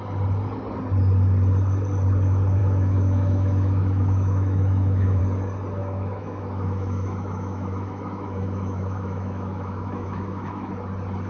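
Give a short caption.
Tracked hydraulic excavator's diesel engine running with a steady low drone.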